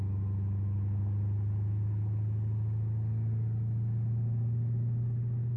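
Car running at highway speed, heard from inside the cabin: a steady, loud low engine and road drone that edges slightly higher in pitch over the last few seconds.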